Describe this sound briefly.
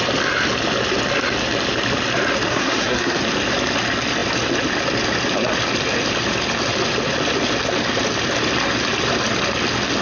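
Steady trickling water in a swimming pool, with a duck splashing as it bathes.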